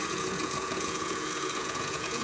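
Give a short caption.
Countertop electric blender running, blending papaya chunks with ice cubes, milk powder and water into a shake: a loud, steady motor whir with a strong hum.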